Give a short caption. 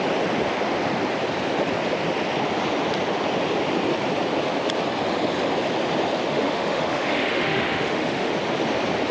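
Steady rushing of river rapids, white water pouring over and around rocks.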